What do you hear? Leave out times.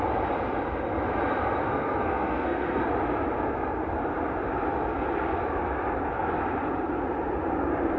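Bombardier CRJ regional jet's two rear-mounted turbofan engines during the landing rollout.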